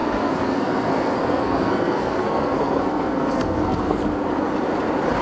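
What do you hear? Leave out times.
Steady engine and tyre noise heard inside a moving car's cabin, with three brief swells as oncoming cars pass.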